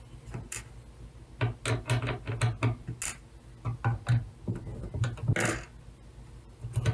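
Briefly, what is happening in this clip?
Irregular light clicks, taps and scrapes of a screwdriver and small metal parts being worked inside an opened Dell Wyse 5060 thin client, with a few sharper knocks spread through.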